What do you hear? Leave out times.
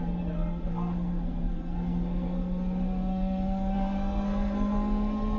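Acura RSX Type-S's K20 four-cylinder engine under load at track speed, heard from inside the cabin with road and wind noise.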